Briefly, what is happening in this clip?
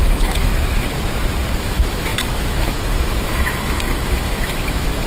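Calm sea water lapping gently close to the microphone, with a low rumble and a few faint clicks.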